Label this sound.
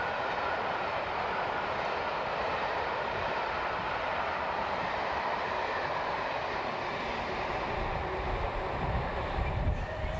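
steam train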